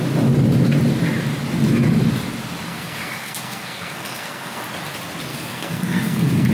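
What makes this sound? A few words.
rumble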